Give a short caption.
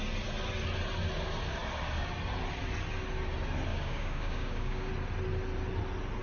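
Street traffic.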